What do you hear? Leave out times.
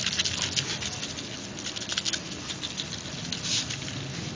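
Seasoning being worked onto a raw, oiled chicken: a light, irregular patter of small crackles and ticks.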